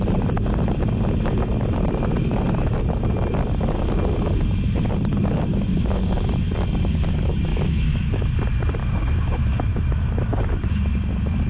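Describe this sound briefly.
Harley-Davidson Iron 883's air-cooled V-twin running steadily at highway speed.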